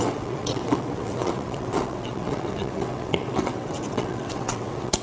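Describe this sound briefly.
A person biting into battered, deep-fried tiger puffer (pufferfish) meat.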